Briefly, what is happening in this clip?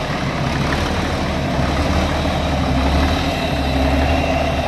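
Caterpillar 1693TA turbocharged inline-six diesel engine running on a stand.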